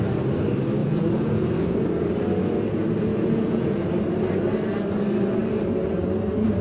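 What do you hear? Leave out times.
A pack of Formula 2 stock car engines racing together, several engines overlapping, their pitch wavering up and down as the cars accelerate and lift around the oval.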